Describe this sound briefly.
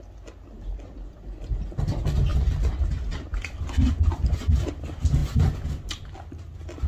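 A person chewing food with the mouth close to the microphone, with wet smacking and small clicks.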